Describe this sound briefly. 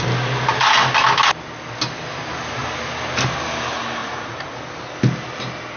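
Small plastic and metal parts of a Xiaomi Mi 8 being handled during disassembly.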